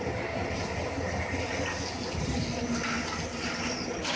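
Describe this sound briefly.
A motor running steadily with a low hum, under clanks and scrapes of concrete work with a wheelbarrow.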